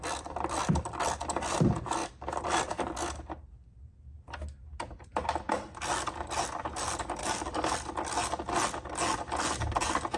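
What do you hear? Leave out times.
Ratchet wrench with a 10 mm socket clicking rapidly as it tightens the screws of a plastic engine top cover.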